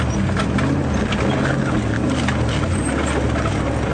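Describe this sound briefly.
Old Toyota Landcruiser four-wheel drive driving over a rough dirt track: its engine runs steadily, with frequent knocks and rattles from the vehicle over the bumps.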